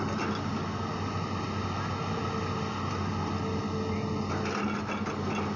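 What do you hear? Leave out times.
Hitachi ZX200 tracked excavator's diesel engine running steadily under load while it digs a ditch.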